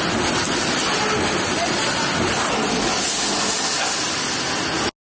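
Steady, hissing factory-floor noise with a few light clicks and faint voices in it; it cuts off abruptly about five seconds in.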